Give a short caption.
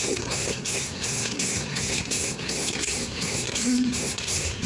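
Aerosol spray paint can hissing as paint is sprayed onto a helmet.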